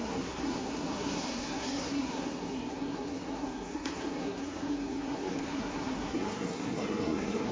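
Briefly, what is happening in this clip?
CNC high-speed wire straightening machine running.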